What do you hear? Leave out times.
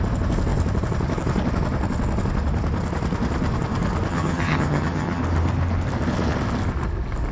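Six-wheel electric skateboard riding over pavement: a loud, continuous rumble of its wheels on the surface, with a few short knocks.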